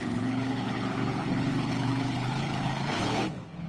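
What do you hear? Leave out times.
Monster truck's engine revving up and down again and again as the truck drives, the pitch climbing and falling with each throttle blip, with brief lulls where the throttle closes.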